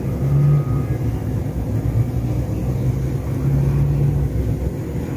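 Loud, steady low rumble.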